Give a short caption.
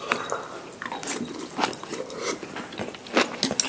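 Close-miked eating sounds: a person chewing a mouthful of grilled beef.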